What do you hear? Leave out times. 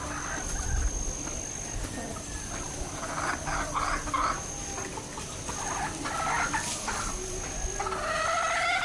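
Several hens clucking and calling in runs of quick, repeated notes: the chatter of chickens gathering to be fed in the evening.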